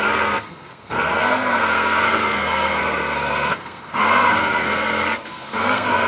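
Tatra 6x6 trial truck's diesel engine revving hard under heavy load in repeated surges, its pitch rising and falling, with brief dips between surges, about four in all.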